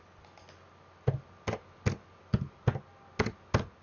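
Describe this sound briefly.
Computer keyboard keystrokes, pressed one at a time.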